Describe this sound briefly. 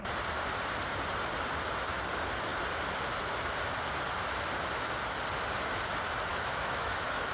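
Glacial meltwater river rushing.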